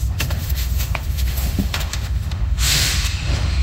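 Small clicks and light scratching of a metal pick tool working at a plastic PCV vacuum hose fitting, with a short breathy hiss about three seconds in, over a low steady hum.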